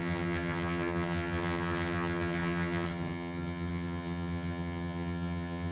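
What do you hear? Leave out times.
Metal lathe running under power, turning a cut of about twenty thousandths on steel bar stock.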